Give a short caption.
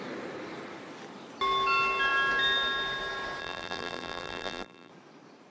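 A steady noisy rumble.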